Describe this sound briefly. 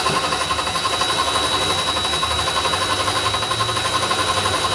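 Vevor MX-8x14 mini lathe running steadily with its spindle at about 690 rpm. Its brushed DC motor and drive give an even whine with a thin high tone over a low hum.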